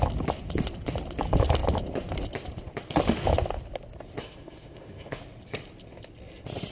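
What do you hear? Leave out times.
Running footsteps on a dirt path with carried gear knocking and rattling.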